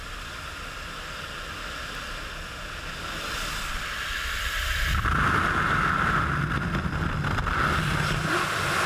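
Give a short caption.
Wind and aircraft noise at the open door of a jump plane.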